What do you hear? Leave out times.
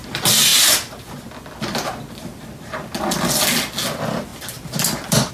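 Wrapping paper being torn off a present in a series of rips and crinkles.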